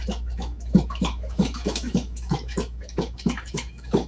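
A large dog lapping water from a bowl: quick wet clicks in a steady rhythm of about three to four a second.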